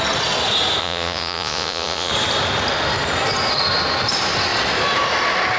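Basketball dribbled on a hardwood gym floor, over a steady background of gym noise.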